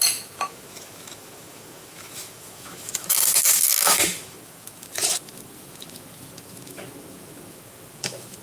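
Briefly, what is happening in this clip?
Scattered kitchen handling noises in several short bursts: a spice shaker shaken over a plate, and ceramic dishes and a plastic takeaway container knocked and set down on a stone countertop.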